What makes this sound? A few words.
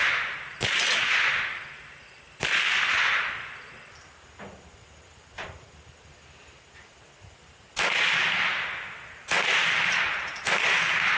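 rifle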